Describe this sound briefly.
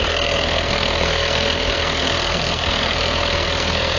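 Grass cutter (brush cutter) engine running steadily under load.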